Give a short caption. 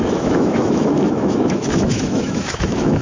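Mountain bike, a Giant Trance, rolling fast over a dirt singletrack covered in dry leaves: continuous crunch and rush of the tyres through the leaves, with the bike rattling and clattering over bumps and roots.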